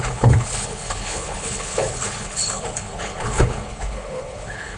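A few dull knocks and thuds from things being handled in a kitchen, the loudest about half a second in and two softer ones later, over a low steady hum.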